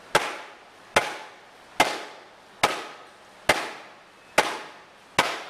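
Hand tamp, its head wrapped in a plastic bag, pounding freshly laid wet mound clay: eight even strikes, a little more than one a second, each a sharp slap that dies away quickly.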